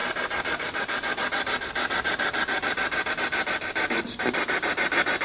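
Ghost-hunting spirit box sweeping through radio frequencies over a small handheld speaker: choppy static stuttering about six times a second, with a steady high tone running through it. Ghost hunters read words into it as spirit voices.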